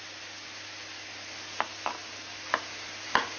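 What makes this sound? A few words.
knife chopping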